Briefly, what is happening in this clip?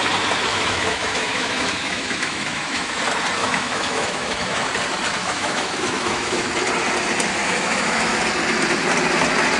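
Lima OO-gauge Class 31 model diesel locomotive and its oil tank wagons running along the track: a steady hissing whirr of the electric motor and wheels on the rails, with scattered light clicks.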